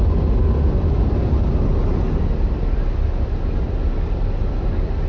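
Steady low rumble of a ferry's engines running while it lies alongside a wharf.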